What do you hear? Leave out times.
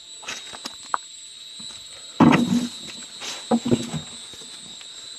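Domestic pig grunting.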